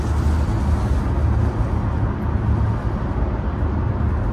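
Steady outdoor city background: a low, even rumble of distant traffic with no distinct events.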